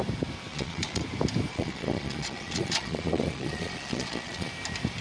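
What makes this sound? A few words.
nut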